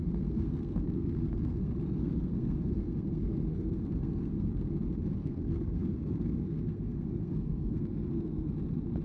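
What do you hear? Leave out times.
Boeing 737-800 cabin noise during a takeoff: its CFM56 turbofan engines running at takeoff power with a steady deep rumble, heard inside the cabin and slowly getting a little quieter.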